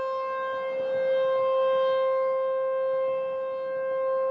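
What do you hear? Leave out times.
ASC T-128 AC/DC rotating outdoor warning siren sounding its steady alert: one unbroken tone of about 531 Hz with its overtones.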